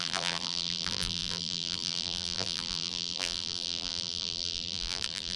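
Baitcasting reel being cranked and worked, with scattered sharp clicks, over a steady high hiss and a low boat-motor hum that drops away about a second in.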